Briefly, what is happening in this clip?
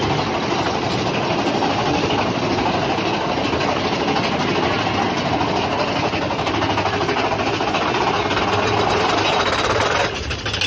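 Big Thunder Mountain Railroad mine-train roller coaster heard from on board: steel wheels rumbling and rattling on the track, with the clatter of the chain lift as the train climbs.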